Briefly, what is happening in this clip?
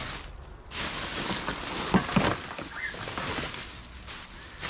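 Rubbish being handled in plastic wheelie bins.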